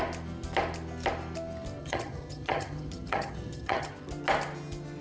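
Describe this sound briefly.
Chef's knife dicing bell pepper on a cutting board.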